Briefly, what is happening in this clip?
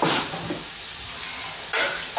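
Metal kitchenware clattering a few times.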